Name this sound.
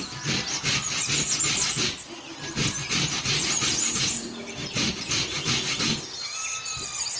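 grater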